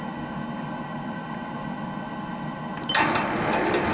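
Lathe turning slowly, winding spring wire onto a quarter-inch mandrel through a Hemingway spring winder, with a steady hum. About three seconds in, a much louder rough scraping noise starts suddenly and carries on.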